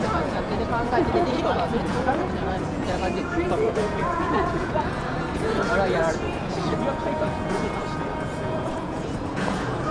udagawacho, shibuya, tokyo - walk along the street
walk along one of the loudest streets in shibuya with an end stop on some backyard